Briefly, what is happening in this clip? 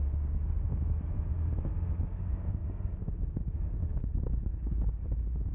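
Classic Mercedes-Benz car driving along a road: a steady low rumble of wind on the microphone mixed with road and engine noise.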